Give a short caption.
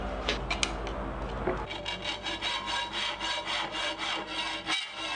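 Hand hacksaw cutting metal stock held in a bench vise.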